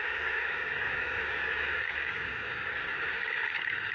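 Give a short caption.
Steady wind and road noise from a motorbike ride, heard as an even rushing hiss.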